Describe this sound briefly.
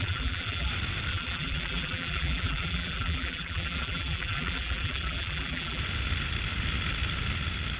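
Wind and road noise from a Chevrolet D-Max pickup driving at a steady speed, picked up by a camera mounted on the outside of the body. It is a constant low rumble with a steady hiss above it.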